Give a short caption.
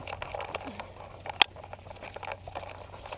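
Handling noise from a camera mounted on a dog's harness: scattered clicks and scrapes as the dog moves.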